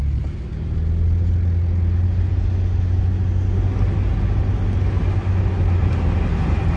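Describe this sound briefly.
Car driving, heard from inside the cabin.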